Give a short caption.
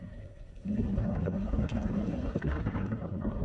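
Scuba diver breathing through a regulator underwater: exhaled bubbles gurgle out in three long spells, with quieter inhalations between.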